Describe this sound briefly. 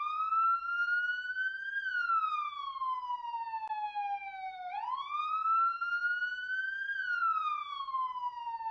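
Police car siren sounding in a steady wail.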